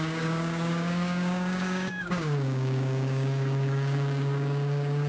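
Honda CR-V's four-cylinder engine pulling hard, heard from inside the cabin. The revs climb steadily, then break briefly about two seconds in and drop sharply as the manual gearbox is shifted up, and the engine pulls on in the next gear over a steady rush of tyre and trail noise.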